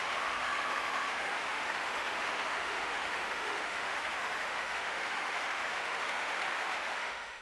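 Audience applauding steadily; the applause fades out just before the end.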